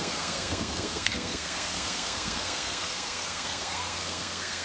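A steady rushing hiss with faint, distant shouts of children now and then.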